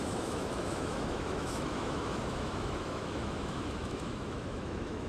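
Surf washing up the beach with wind on the microphone: a steady, even rush.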